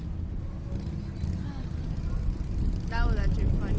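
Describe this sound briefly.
Wind buffeting the onboard camera microphone of a Slingshot ride capsule as it swings in the air: a steady low rumble.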